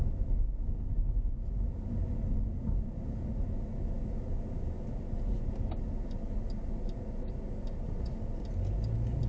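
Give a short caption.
SUV driving on wet pavement, heard from inside the cabin.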